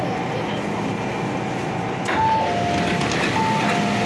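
MTR door-closing warning chime: after a sharp click about two seconds in, a high-low two-tone beep sounds twice, over the steady hum and crowd noise of a busy metro platform.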